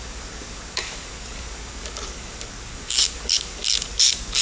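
Hand socket ratchet run back and forth on the handlebar clamp bolts, clicking in short strokes about three a second from about three seconds in, with a single click about a second in.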